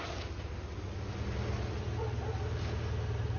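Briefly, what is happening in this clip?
Chevrolet Impala sedan driving slowly up a street and pulling to a stop, its engine and tyres a steady low hum.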